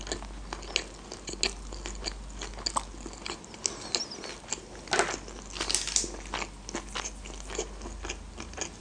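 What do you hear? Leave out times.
Close-miked chewing of stir-fried noodles: wet mouth clicks, smacks and swallows.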